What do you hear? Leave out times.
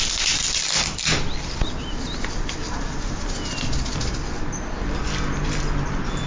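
Fresh parsley being swished by hand in a glass bowl of water and lifted out: water splashing and dripping, in irregular bursts.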